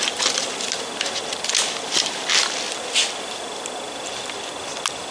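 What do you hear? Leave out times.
A canvas rucksack being handled and hung on a tree.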